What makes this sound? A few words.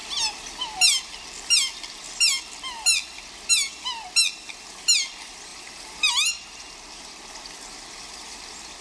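swan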